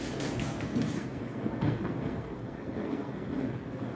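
Hand trigger-spray bottle of Star San sanitizer spritzed several times in quick succession onto airlock parts, each spritz a short hiss. A single knock follows a little under two seconds in.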